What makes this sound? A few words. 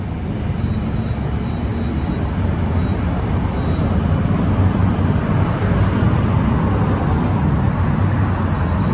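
fuel dispenser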